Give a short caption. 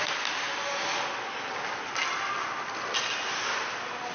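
Hockey skate blades scraping and carving on ice, mixed with hockey sticks hitting pucks and pucks knocking off goalie pads, in an irregular run of scrapes and knocks.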